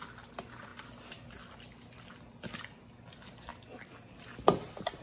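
Chunks of raw beef and pork being kneaded by a gloved hand in a bowl of blended chile marinade: soft, wet squelches, with a quick run of louder wet smacks about four and a half seconds in.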